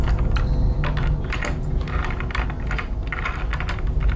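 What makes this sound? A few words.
clicks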